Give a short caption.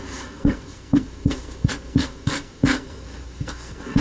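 Sharpie marker tapping and stroking on a thin wooden model piece while colouring in a small design.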